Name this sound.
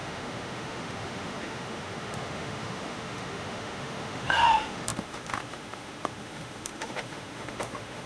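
charcoal fire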